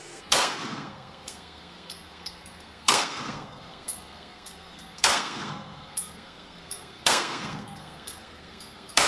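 Gen 4 Glock 19 9mm pistol fired in slow aimed fire: five single shots about two seconds apart. Each shot has a short reverberant tail from the indoor range.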